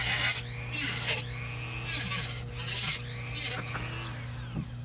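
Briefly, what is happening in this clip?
Rotary tool with a cutoff wheel cutting through a white plastic ring held in a bench vise, in a string of loud bursts with the motor's pitch swooping as the disc bites and eases off.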